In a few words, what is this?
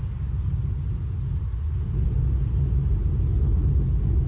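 insects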